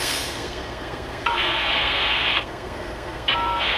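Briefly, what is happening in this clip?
Radio transmissions: four short bursts of static-like noise, three of them opening with a brief two-tone touch-tone beep. Underneath is the low rumble of a freight train's locomotives, with a few short high hisses.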